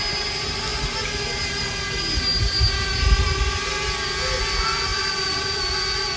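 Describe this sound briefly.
Parrot Bebop 2 quadcopter's motors and propellers whirring steadily in flight, a faint even hum with a thin high whine.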